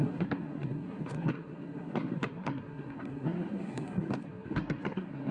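Aerial fireworks shells bursting: many sharp, irregular bangs, several a second, over a continuous low rumble of the barrage echoing across the harbour.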